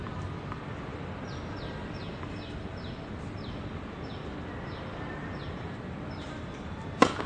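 A tennis ball struck hard with a racket, one sharp loud crack near the end. Before it, over a steady outdoor background noise, a bird repeats short, high, falling chirps about three times a second.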